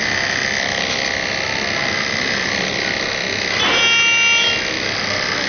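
Corded electric animal clippers running steadily with a constant high hum while shaving the fur off a dog's foreleg over the cephalic vein, preparing an IV catheter site. About four seconds in, a brief, louder, higher-pitched sound rises over the hum for under a second.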